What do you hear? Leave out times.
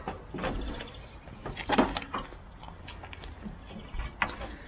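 Ratchet tie-down straps being worked on a car trailer: a series of clicks, knocks and clanks.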